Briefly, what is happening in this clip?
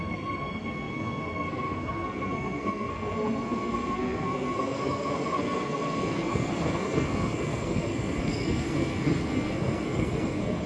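Queensland Rail electric multiple-unit trains moving through the station: steady rail noise with motor whine slowly rising and falling in pitch.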